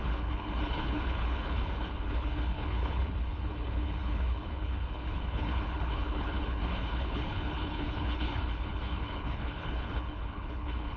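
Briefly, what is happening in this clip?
Motorcycle riding at a steady speed, heard as a heavy low rumble of wind on the microphone, with engine and road noise underneath holding a steady pitch.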